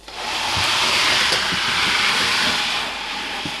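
Plastic snake tub being slid out of its rack shelf: a steady scraping rush of plastic on the shelf lasting about three and a half seconds, with a few small knocks.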